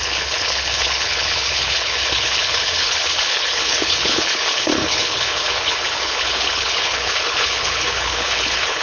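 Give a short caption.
Balls of onion and green-chilli batter sizzling steadily as they deep-fry in well-heated oil.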